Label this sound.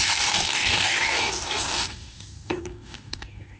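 pouring water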